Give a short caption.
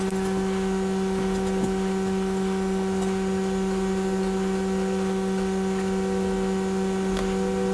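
Steady electrical hum.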